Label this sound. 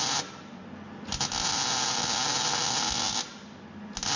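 welder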